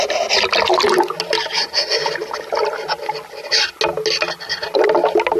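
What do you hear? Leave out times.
Water sloshing and gurgling around an action camera moving through and at the surface of the water, with dense crackling and clicking.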